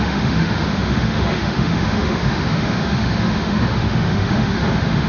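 Gas-fired borosilicate glass furnace burner running with a steady low rumble.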